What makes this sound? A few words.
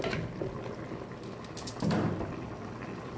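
cooking pot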